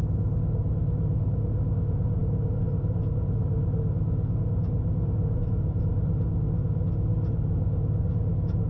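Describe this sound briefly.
Allis-Chalmers 7095 tractor's diesel engine running steadily under load as it pulls and powers a forage harvester chopping hay, heard from inside a sound-deadened cab.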